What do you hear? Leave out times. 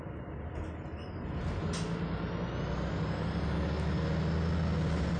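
Van Hool A320 city bus heard from inside the cabin: diesel engine and road noise while driving.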